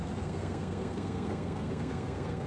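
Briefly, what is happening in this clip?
JGSDF Type 10 main battle tank driving slowly past on a concrete road: its V8 diesel engine running loud and steady, with a high whine that glides up and down in pitch.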